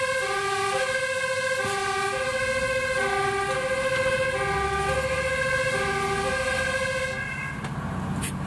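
Fire engine's two-tone siren sounding, alternating a low and a high note about every half second. It stops about seven and a half seconds in, leaving the low rumble of the fire truck's engine heard from inside the cab.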